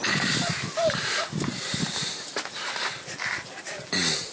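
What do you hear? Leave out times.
Dogue de Bordeaux x Neapolitan mastiff puppy whimpering in short, high, mostly falling whines while being handled.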